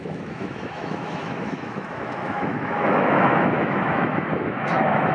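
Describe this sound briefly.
Boeing 787-9 airliner's twin GEnx turbofan engines at takeoff power during lift-off.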